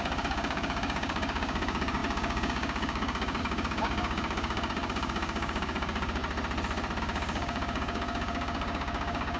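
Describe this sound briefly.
Tractor diesel engine running steadily with a fast, even clatter.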